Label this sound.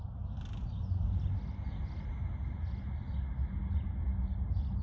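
breathing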